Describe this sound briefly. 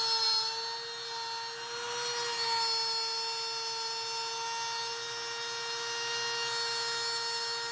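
Compact trim router running with a steady high whine while its straight bit cuts a groove in a cedar board along a straight-edge guide.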